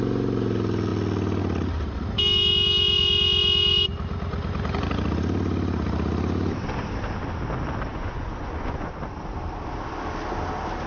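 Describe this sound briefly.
Motorcycle engine running and revving.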